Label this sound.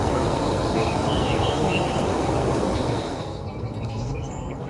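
goose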